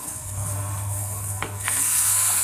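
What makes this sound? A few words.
sizzling food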